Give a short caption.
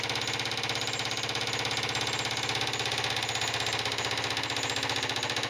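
Model airplane carousel spinning, driven by a toy steam engine: a steady, very rapid mechanical clatter.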